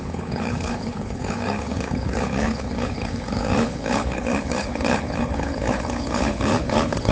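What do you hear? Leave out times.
Yak 54 3D RC airplane's 60cc DLE two-stroke gasoline engine and propeller running in flight.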